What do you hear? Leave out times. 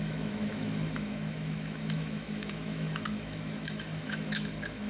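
Plastic being handled: crackles and sharp clicks of blister-pack packaging being pulled open and of a small plastic door alarm's casing being worked, scattered irregularly over a steady low hum.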